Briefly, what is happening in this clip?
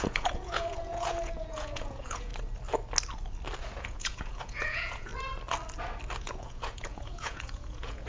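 Close-miked chewing of a mouthful of Vietnamese chicken salad (gỏi gà) with raw onion, heard as wet mouth clicks and soft crunches.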